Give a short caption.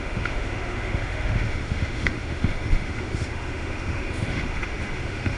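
Wind buffeting the microphone of a motorcycle-mounted action camera, over the motorcycle's running engine, while riding on the road.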